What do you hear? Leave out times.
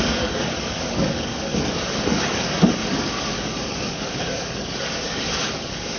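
Steam locomotive, a Southern Railway S15 4-6-0, getting under way.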